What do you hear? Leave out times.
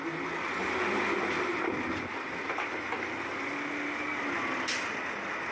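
Heavy diesel engines of a Caterpillar 988F wheel loader and a Cat 775E haul truck running steadily at close range, the loader working as it backs away from the truck.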